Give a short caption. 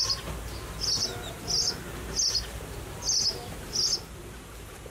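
A small bird chirping: short, high single chirps repeated at irregular intervals, about fifteen in all, over faint background hiss.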